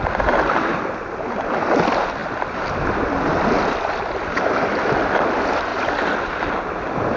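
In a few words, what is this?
waves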